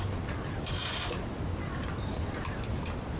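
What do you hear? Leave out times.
Light table-top handling of food and a knife.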